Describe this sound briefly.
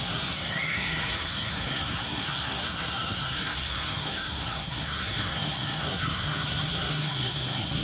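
Outdoor ambience: a steady high-pitched drone, a low hum underneath and scattered faint chirps.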